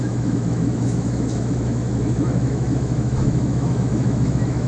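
Steady low electrical hum over an even rushing noise, the running sound of aquarium pumps and filters.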